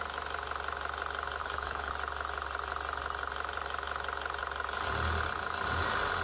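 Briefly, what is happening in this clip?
Chrysler PT Cruiser GT's 2.4-litre turbocharged 16-valve four-cylinder running with a diesel-like clatter. The owner had taken the noise for lifter tick, and cleaning and refitting the lifters, rockers and cam caps has not cured it.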